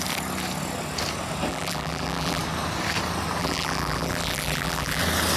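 An engine runs with a steady low hum that grows gradually louder, heard over footsteps crunching on gravel.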